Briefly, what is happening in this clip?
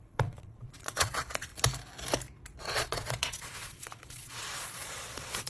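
Close handling sounds of unboxing: cardboard and paper packaging rustling, tapping and sliding.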